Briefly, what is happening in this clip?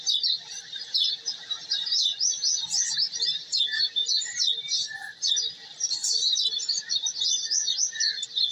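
A dense, continuous chorus of many small birds chirping rapidly.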